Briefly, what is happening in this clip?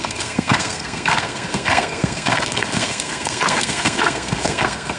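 Horse cantering on a sand arena footing.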